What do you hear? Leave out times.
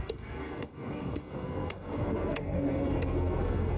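A heavy curved knife chopping into a tilapia on a wooden stump block.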